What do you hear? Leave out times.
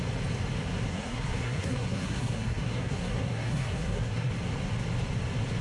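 Steady engine and road noise inside a Jeep's cabin as it drives on a snow-covered road, a constant low rumble.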